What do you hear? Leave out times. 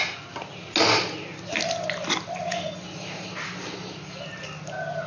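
Metal ladle clinking and scraping against a steel pan and a small stainless-steel bowl while curry is spooned out: several sharp clinks.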